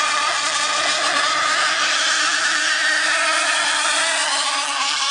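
Radio-controlled twin-engine racing hydroplanes running flat out, a steady high-pitched engine whine whose pitch wavers slightly as the boats pass.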